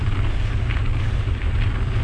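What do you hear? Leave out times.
Wind buffeting the microphone of a bike-mounted action camera while riding: a steady low rumble, with tyre and bike rattle noise over it.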